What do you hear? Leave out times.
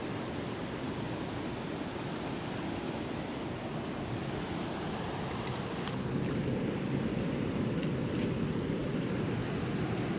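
Creek water rushing over rocks below a small spillway.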